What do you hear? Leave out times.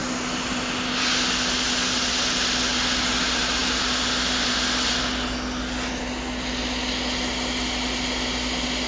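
Hot air rework station blowing at its highest airflow: a steady rushing hiss over a low hum.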